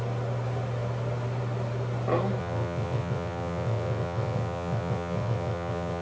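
A steady low mechanical hum with a faint hiss, like a fan or air conditioner running in a small room. There is one brief faint sound about two seconds in.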